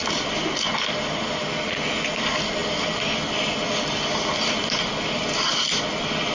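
Scattered soft rustles and light clicks, about half a dozen, over a steady background hiss.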